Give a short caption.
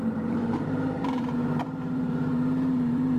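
Armoured personnel carrier's engine running with a steady drone, heard from inside the troop compartment.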